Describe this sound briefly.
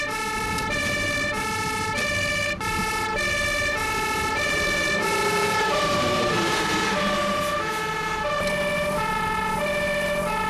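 Fire engine's two-tone siren alternating steadily between a high and a low note over the truck's engine rumble.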